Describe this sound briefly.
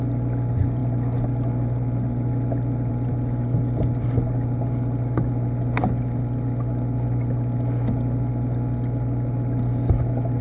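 Steady low hum of a saltwater aquarium's pump running, picked up through the tank, with a few faint clicks scattered through it.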